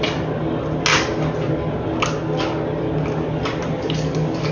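Handling a small tub of putty and its plastic container: a few short, sharp clicks and squishes, the loudest about a second in, then smaller ones around two and a half and four seconds in.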